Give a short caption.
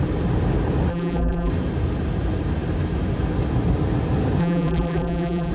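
Gas furnace running at full fire: six burners lit with the inducer and blower fans going, a steady low rushing drone.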